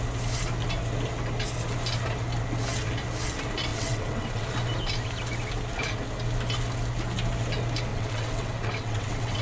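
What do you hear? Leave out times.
Miniature motor-driven grain sieve running: a steady low hum from the small motor and shaking screen, with a dense scatter of small ticks and hiss as wheat grains rattle over the mesh and slide down the metal chute.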